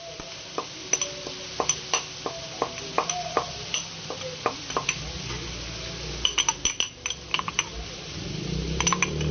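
Marble mortar and pestle crushing whole black peppercorns: a run of sharp stone-on-stone taps, then a louder grinding rub about eight seconds in. Long beans sizzle steadily in the wok underneath.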